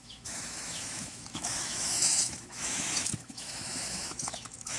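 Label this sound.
garden hose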